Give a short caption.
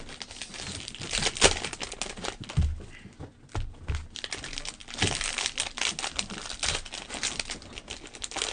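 Wrappers of 2020 Mosaic football trading-card packs crinkling and tearing as they are handled and ripped open, in irregular crackles and rustles with occasional sharper clicks.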